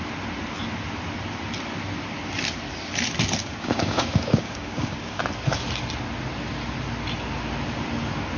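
Hands handling tools and plastic packaging: a cluster of clicks, clinks and rustles from about two and a half to four and a half seconds in, with a few more near the end, over a steady low hum.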